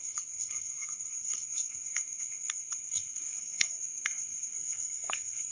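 Crickets trilling in one continuous high-pitched tone, with faint scattered clicks and taps.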